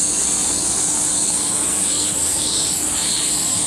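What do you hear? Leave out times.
Steady, high-pitched insect chorus droning in the trees.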